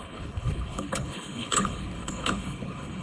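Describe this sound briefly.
Irregular sharp clicks and knocks of a wooden blank being handled and seated in a metal four-jaw lathe chuck, with the lathe stopped. About a dozen clicks, unevenly spaced.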